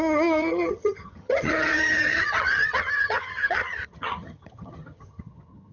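A dog barking and growling as it fights a stuffed toy tiger pushed at it on a stick. It is loud for about the first four seconds, then dies down.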